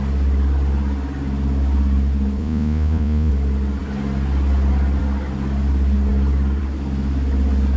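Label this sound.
boat engine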